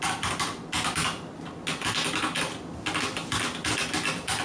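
Typing on a Vortex Tab75 75% mechanical keyboard with red linear switches, stock without silencing O-rings: quick runs of light clacking keystrokes ("kata-kata") with short pauses between runs, not very loud.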